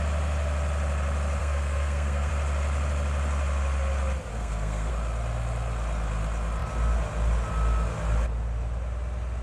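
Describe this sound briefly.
Heavy vehicle engine running steadily while pulling a truck along.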